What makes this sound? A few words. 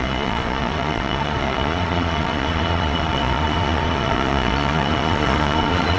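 freight train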